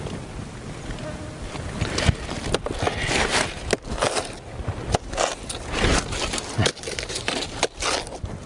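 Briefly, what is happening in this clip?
Dry banana leaves and undergrowth crackling and rustling, with many irregular sharp snaps, as they are pushed aside and pulled at by hand at the base of a banana clump.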